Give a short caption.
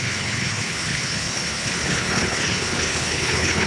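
Road traffic passing on a wet road.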